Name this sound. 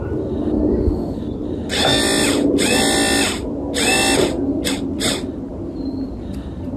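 hydraulic pump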